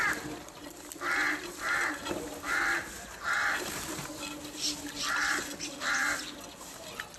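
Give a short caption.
House crows cawing at a feeding bowl.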